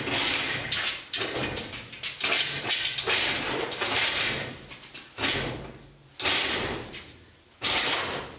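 Casters of a Sunex 5222 two-ton engine crane rolling over rough concrete under a heavy hanging load, in a string of about seven hard shoves. Each shove is a sudden rumble that dies away within about a second.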